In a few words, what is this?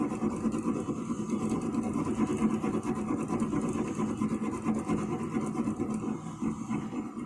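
pencil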